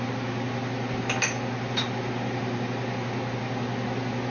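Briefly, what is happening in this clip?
Small dishes and a spoon clinking against a metal skillet now and then as spices and raisins are tipped into a pan of browned ground beef, over a steady fan hum.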